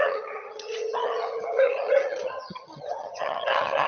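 Dogs barking, with two loud barks about two seconds in.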